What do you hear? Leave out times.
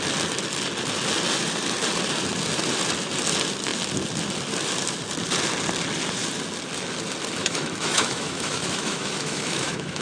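Dime-size hail and heavy rain pelting a Nissan pickup truck, heard from inside the cab: a dense, steady hiss of rain with many sharp snaps of hailstones striking the body and glass.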